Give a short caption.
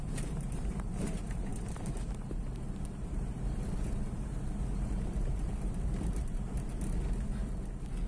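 Steady engine drone and road noise of a car driving, heard from inside its cabin. A few short clicks and bumps come through.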